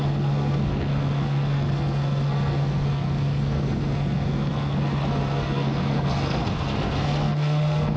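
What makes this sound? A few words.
jet boat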